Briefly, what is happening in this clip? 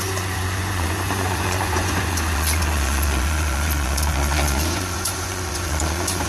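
Heavy diesel engine of earthmoving machinery running steadily.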